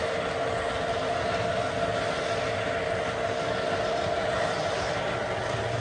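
O scale model diesel locomotive and boxcars running on three-rail track: a steady whir and rumble of motors and wheels, with a constant hum.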